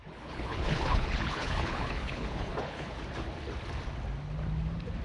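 Waves washing and surging, with wind buffeting the microphone.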